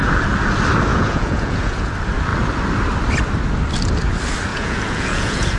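Wind buffeting an action camera's microphone on open water, a steady low rumble.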